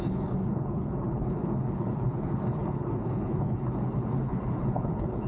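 Steady low cabin rumble of an Infiniti M37S sedan at highway speed: road, tyre and engine noise heard from inside the car.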